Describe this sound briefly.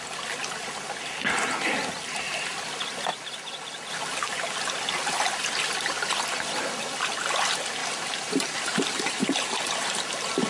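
Shallow river water trickling faintly.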